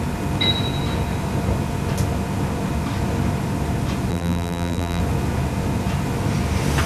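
Steady low rumbling background noise with a faint hum, a short high beep about half a second in and a soft knock near the end.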